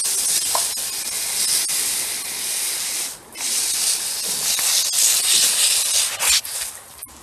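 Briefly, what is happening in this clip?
Garden sprayer hissing out a fine mist in repeated spurts, with brief breaks between them.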